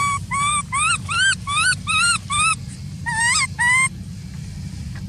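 Baby macaque crying: a quick run of short, high-pitched, upward-sliding cries, about seven in under three seconds, then two more a moment later before it falls silent.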